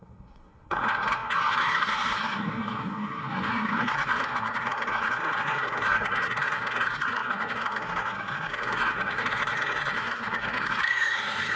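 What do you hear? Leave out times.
Simulated tank engine sound from a 1/6-scale Armortek Panther model's onboard sound unit.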